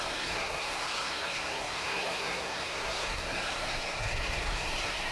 came across this small concrete building with a intense sound of flowing water. recorded at the door of the building.